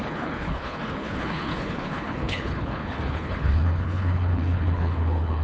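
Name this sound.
engine rumble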